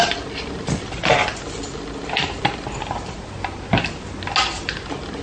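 Plastic supplement tub being handled and its screw lid twisted off, giving a scatter of separate light plastic clicks and knocks.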